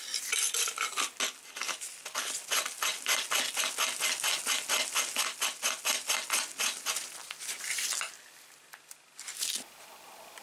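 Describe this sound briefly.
Metal threads of a vintage Graco hand pump scraping and clicking as the threaded end collar is twisted by hand onto the chrome barrel.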